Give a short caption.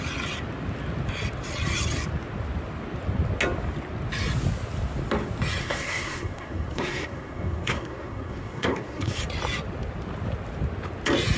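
A metal spatula scraping and stirring rice through broth in a wide steel paella pan, a rasping scrape broken by scattered sharp clicks.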